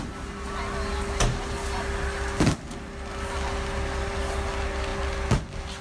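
Fireworks exploding overhead: sharp bangs, two close together near the start, then single ones about one, two and five seconds in. Under them runs a steady hum and rumbling background.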